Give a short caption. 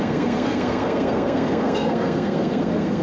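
Open passenger cars of a 36-inch narrow-gauge train rolling past on the rails: a steady rumble and clatter of wheels on track.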